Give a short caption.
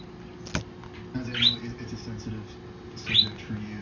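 A pet bird chirping.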